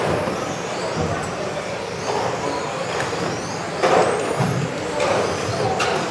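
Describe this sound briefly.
Electric radio-controlled on-road cars racing around an indoor hall track: faint high motor whines rising and falling as they accelerate and brake, over the echoing noise of the hall, with a few sharp knocks.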